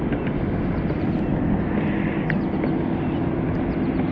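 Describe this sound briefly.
Wind rumbling on the microphone.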